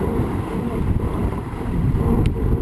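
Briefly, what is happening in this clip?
Wind buffeting the microphone of a camera mounted low on the deck of a small racing sailboat under way, over the rush of water along the hull. The noise is deep and continuous and swells and dips in gusts.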